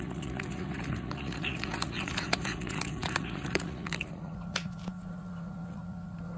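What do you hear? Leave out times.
Young kitten licking and lapping at a squeeze-tube cat treat, with quick wet clicks of its tongue and mouth over a steady low hum.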